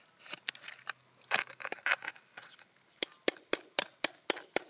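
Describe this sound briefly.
Knife blade scraping and clicking against the shell of a large freshwater mussel as it is prised open.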